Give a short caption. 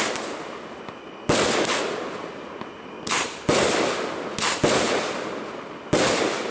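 Planet X Rebellion 200-gram 25-shot consumer fireworks cake firing shot after shot, with hard-hitting breaks.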